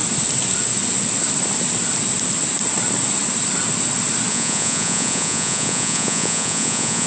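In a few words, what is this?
insect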